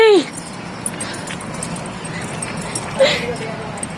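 A person's drawn-out, wavering shout of "yeah" dies away about half a second in. After that there is low background, broken by one brief call about three seconds in.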